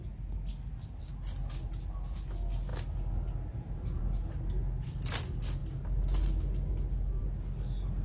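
Short scraping and rustling sounds from a long knife working at the bark of a thick old bougainvillea trunk, the sharpest about five and six seconds in, over a low steady rumble.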